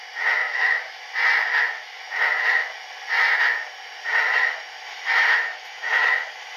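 Steam exhaust chuffs from the ESU LokSound decoder of an HO-scale Rivarossi Blue Ridge 2-6-6-6 locomotive, played through its onboard speaker as the engine moves at low speed. The chuffs are hissy and come about once a second, quickening slightly as the throttle is stepped up.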